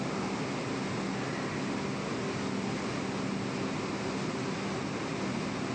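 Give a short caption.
R142 subway train standing at the platform with its doors open, its air-conditioning and auxiliary equipment giving a steady hum over a constant rushing noise, with a few faint clicks.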